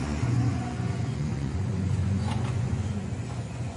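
Misaki multiband portable radio buzzing from its speaker with a loud, steady low mains hum, a fault the technician thinks may lie in the power supply. A light knock from handling the plastic case comes about midway.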